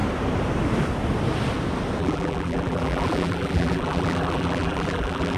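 Rough sea surging and breaking against a rock ledge in a steady wash of surf, with wind buffeting the microphone.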